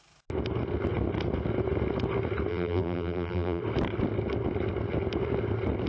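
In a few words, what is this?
wind noise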